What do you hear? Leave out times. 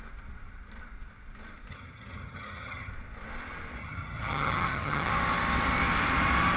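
Arctic Cat 1000 XT ATV's V-twin engine running under way.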